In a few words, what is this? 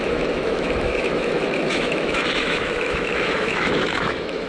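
mountainboard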